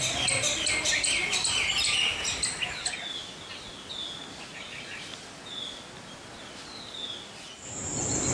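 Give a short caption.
Wild birds calling and chirping.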